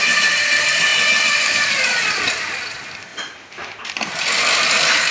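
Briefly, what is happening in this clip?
Electric motor of a remote-controlled spray-hose reel whining steadily as it winds the hose onto the drum.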